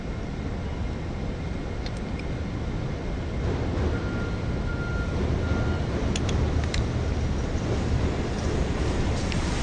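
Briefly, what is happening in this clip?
City transit buses pulling past at the curb in street traffic, with steady engine and tyre noise.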